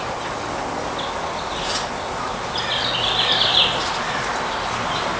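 Soft, muffled hoofbeats of a horse cantering on sand arena footing, with birds chirping now and then, most around two and a half to three and a half seconds in.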